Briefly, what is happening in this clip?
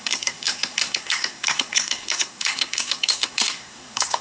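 The stabilized keys of an IKBC CD87 mechanical keyboard with Cherry MX Blue switches pressed one after another as a stabilizer sound test, each keystroke a sharp clicky clack.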